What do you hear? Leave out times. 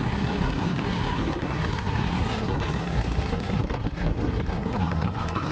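Kart engine running hard at racing speed, its note rising and falling as the kart brakes and accelerates through the corners, heard from the onboard camera with steady wind and road noise.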